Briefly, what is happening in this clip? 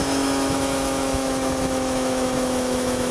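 Honda CBX1000's air-cooled inline-six through a modified Marving 6-into-2 exhaust, heard from the bike while riding.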